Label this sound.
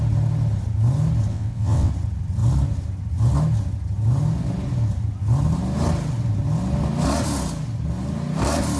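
V8 exhaust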